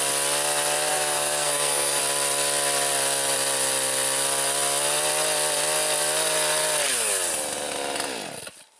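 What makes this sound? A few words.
chainsaw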